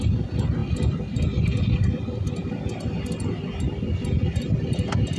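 Fishing reel clicking in quick, irregular ticks as a fish is wound in on a bent rod, with a few sharper clicks near the start and near the end, over a low rumble.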